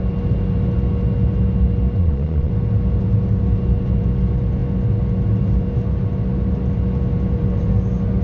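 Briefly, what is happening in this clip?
Cabin noise of an airliner taxiing after landing: a steady low rumble of the engines and rolling.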